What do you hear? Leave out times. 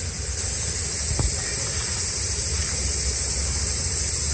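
Steady, high-pitched drone of insects in the summer grass.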